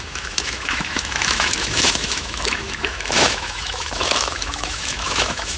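Shallow muddy water trickling, sloshing and splashing as a cast net and clumps of water hyacinth are handled and hauled through it. Short sharp splashes come now and then, the loudest about half a second in and a little past the middle.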